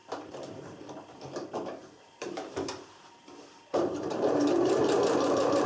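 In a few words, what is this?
sewing machine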